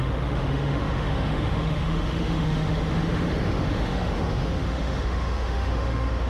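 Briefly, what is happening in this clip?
Amphibious vehicle under way at sea: its engine drones deep and steady under the rush of churning water from its wake.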